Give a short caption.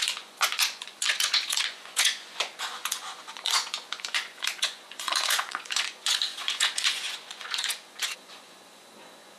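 Parchment baking paper crinkling and tearing in irregular bursts as it is peeled off a baked cheesecake.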